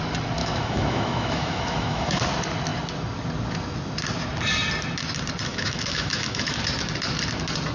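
Small metallic clicks as bolts and washers are fitted by hand to fasten a padded bench seat to its steel frame. There are a couple of clicks about two seconds in, then a quick irregular run of clicks from about four to seven seconds in, over a low steady hum.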